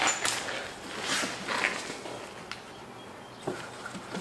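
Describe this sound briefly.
Short scrapes, rustles and light knocks as the rubber air spring bellows of a Mercedes W211 rear axle is pushed by gloved hands into its lower seat.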